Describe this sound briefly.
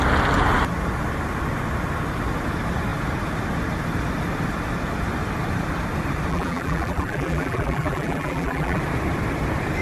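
Toyota Fortuner's 2.8-litre turbo-diesel engine running as the SUV is driven over rock.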